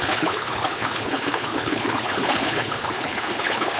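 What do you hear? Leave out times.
Water washing and trickling steadily along the hull of a small inflatable pontoon under way.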